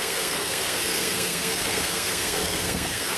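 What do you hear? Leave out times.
Amadas 9980 peanut combine's pickup header and auger running while picking up windrowed peanuts: a steady mechanical rumble and rattle with a constant hum.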